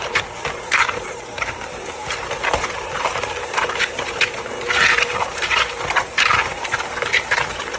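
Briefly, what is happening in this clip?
KitchenAid electric hand mixer running with a steady motor hum.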